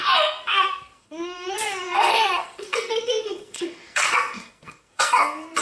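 A baby giggling in a run of short bursts of laughter with brief breaks between them, falling quiet a second before the end.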